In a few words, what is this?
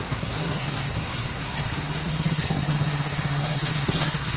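motor vehicle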